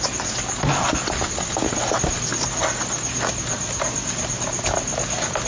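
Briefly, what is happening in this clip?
Light clicks and taps of pens and a stylus being picked up and handled at a desk.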